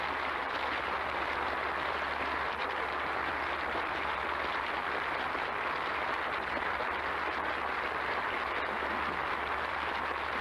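Audience applauding steadily, with a low steady hum under it.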